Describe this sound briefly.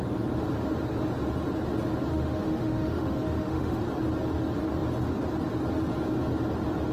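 Steady machine hum with a hiss of air noise, unchanging throughout, with a low hum and a few faint steady whining tones above it.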